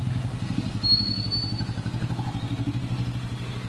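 Low, steady, rapidly pulsing drone of workshop machinery running, with a brief thin high whine about a second in.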